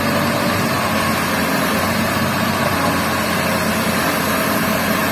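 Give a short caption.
Diesel engine of a Komatsu hydraulic excavator running steadily while it digs, a constant even hum with no distinct knocks.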